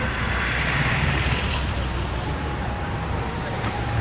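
City street traffic: a steady low rumble of passing vehicles, with a fast, even rattle in the first couple of seconds and a thin steady whine in the second half.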